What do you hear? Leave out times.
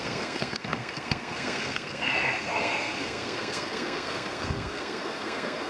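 Shallow river current rushing over a rocky bed, a steady noise of flowing water.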